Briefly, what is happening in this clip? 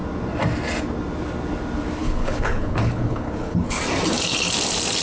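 A few clicks and knocks of a plastic jug cap being handled.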